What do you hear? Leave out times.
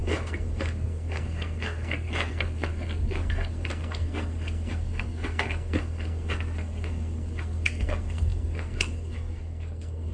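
Irregular soft clicks and smacks of someone eating: chewing and chopsticks tapping, over a steady low hum.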